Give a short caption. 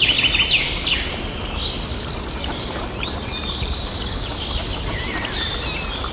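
Young mallard ducks quacking and calling, with high-pitched calls in short spells.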